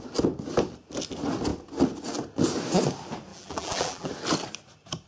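Cardboard firework boxes and packets being handled and shifted by hand: irregular rustling and scraping with light knocks.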